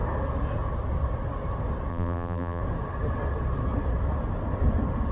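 Amtrak passenger train running, heard from on board: a steady rumble with an even hum over it.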